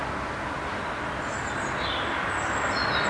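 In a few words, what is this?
traffic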